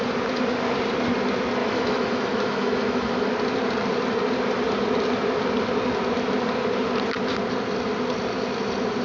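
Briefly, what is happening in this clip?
A swarm of honeybees in flight: the steady drone of many wings together.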